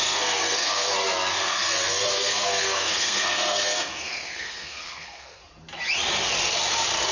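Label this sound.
angle grinder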